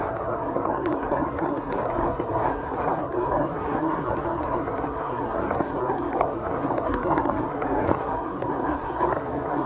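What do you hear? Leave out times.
E-bike rolling along a gravel and dirt trail: a steady noise of the tyres on the gravel.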